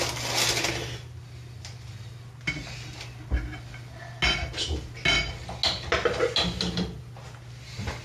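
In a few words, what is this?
cutlery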